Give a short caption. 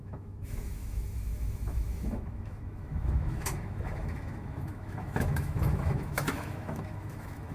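Pneumatic sliding doors of a JR 721-series electric train working at a station stop.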